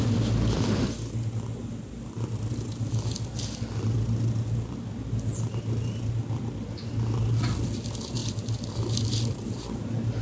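Tabby cat purring: a low, steady purr that swells and eases in a slow rhythm every couple of seconds as it breathes in and out.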